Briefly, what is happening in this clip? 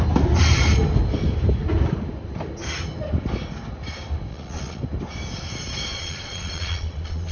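Coal train hopper wagons rolling past.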